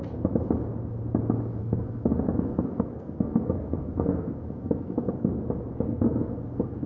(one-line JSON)
{"title": "Cologne - Fireworks in the distance", "date": "2009-08-06 22:54:00", "description": "Hearing fireworks in the distance - sounds like distant canons of a civil war - spooky!", "latitude": "50.97", "longitude": "6.95", "altitude": "49", "timezone": "Europe/Berlin"}